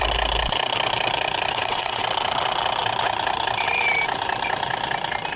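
A 16mm-scale model ore train of tipper wagons running along garden railway track: a fast, steady rattle that slowly fades as it passes.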